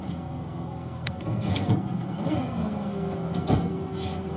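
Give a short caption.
Bobcat S650 skid steer loader's diesel engine running under load while the machine works its bucket.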